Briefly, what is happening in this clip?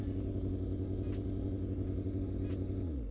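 2004 Kawasaki ZX-6R 636's inline-four engine running steadily at low revs.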